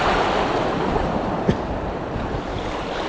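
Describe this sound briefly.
Choppy sea washing against the rocks, with wind buffeting the microphone.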